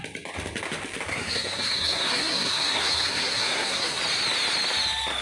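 Fireworks and firecrackers going off in a dense, rapid crackle. A high warbling whistle joins over it from about one and a half seconds in.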